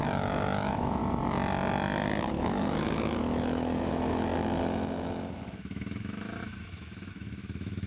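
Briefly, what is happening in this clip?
Yamaha sport quad engines running hard at speed, the engine note rising and falling with the throttle.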